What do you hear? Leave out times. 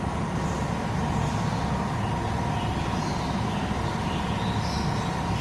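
Steady mechanical hum with a low rumble and a constant tone, unbroken throughout.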